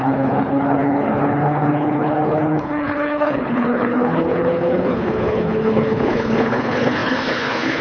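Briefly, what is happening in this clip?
Nissan Skyline race cars running at speed down a track straight, their engines holding a steady note.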